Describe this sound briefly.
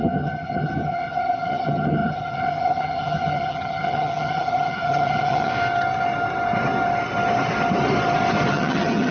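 Japanese level-crossing alarm ringing its steady two-tone 'kan-kan' while a Meitetsu electric train approaches.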